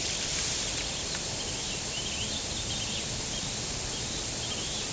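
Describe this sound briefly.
Outdoor bush ambience with birds calling and a steady hiss.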